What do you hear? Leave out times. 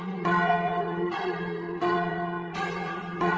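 Two swinging bronze church bells, tuned to F3 and G3, ringing a Lucchese doppio: a fast, regular run of alternating strokes whose tones overlap and ring on without a break.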